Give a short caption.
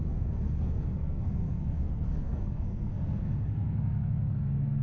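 Semi truck's diesel engine and road noise heard from inside the cab while cruising on the highway: a steady, loud, low drone.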